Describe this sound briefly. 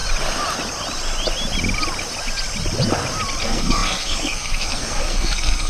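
Hippopotamus calling.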